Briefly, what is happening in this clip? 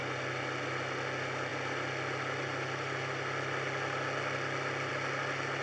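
Motorcycle engine running at a steady road cruise, heard from the rider's own bike.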